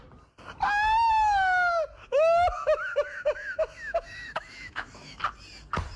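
A person's high-pitched shriek, held for about a second and dropping in pitch at the end, followed by a run of quick laughing bursts, about four a second, that fade out.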